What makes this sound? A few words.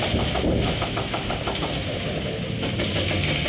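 airsoft gun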